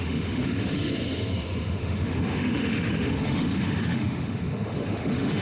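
Renfe Class 446 electric multiple unit pulling out of a station and passing close by: a steady rumble of wheels and running gear, with a thin high whine for a moment about half a second in. The sound swells as the carriages go by and eases a little near the end.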